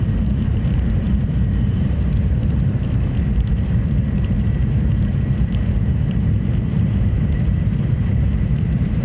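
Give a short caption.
Tohoku Shinkansen train running at speed, heard from inside the passenger car: a steady, even low rumble with a faint high tone over it.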